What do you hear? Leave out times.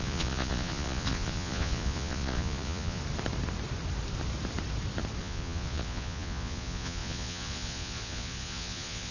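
Rain on a tent's fabric, with scattered single drops ticking on it and gusts of wind rising and falling; the whole slowly grows quieter.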